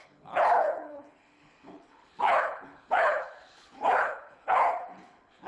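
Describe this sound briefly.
Young beagle barking at a remote-control toy car.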